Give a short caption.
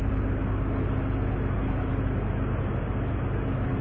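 Loud, steady rumble and rush of a ship under way: a low engine drone beneath a wide rushing noise of wind and water.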